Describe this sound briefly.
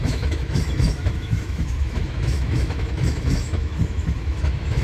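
Electric commuter multiple-unit train approaching and passing close by.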